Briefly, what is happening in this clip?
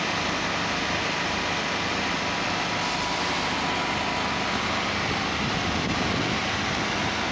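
Heavy-haulage truck's diesel engine running steadily at low speed while it tows a long load on a multi-axle trailer.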